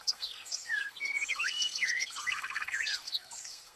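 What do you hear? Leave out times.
Several songbirds singing at once: a dense mix of quick chirps, whistled slurs and rapid trills.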